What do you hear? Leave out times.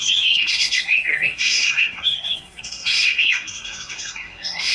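Oriental magpie-robin (kacer) singing a fast, varied run of whistles, trills and sharp chirps.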